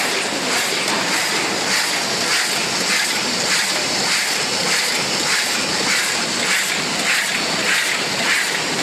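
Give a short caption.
Brauss automatic flatbed die-cutting machine running in production, its press and sheet transport clattering in a steady, rapid, even rhythm.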